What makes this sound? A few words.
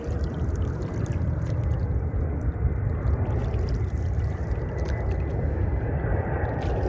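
oars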